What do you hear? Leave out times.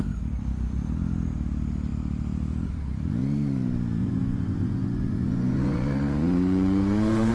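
Triumph Street Triple 675's three-cylinder engine running low.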